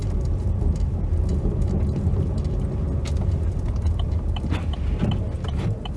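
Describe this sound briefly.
Steady low engine and tyre rumble inside a car's cabin as it drives on a snow-covered road.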